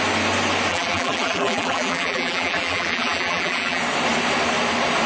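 Monarch 10EE lathe running steadily, its spindle turning at about 1,500 RPM under the 5-horsepower motor and solid-state drive: an even machine hiss with a steady low hum. A deeper hum fades away about a second in.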